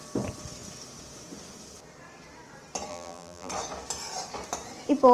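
Sliced onions and green chillies sizzling in hot oil in a metal kadai while a metal spoon stirs and scrapes them around the pan, sautéing the onions toward light golden brown. The sizzle fades after the first couple of seconds, and a few scrapes of the spoon come near the end.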